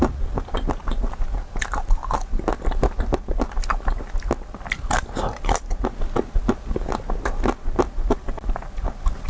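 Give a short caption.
Biting and chewing a chocolate-coated ice cream bar: the hard chocolate shell cracks in many small crisp clicks and crackles, with chewing in between.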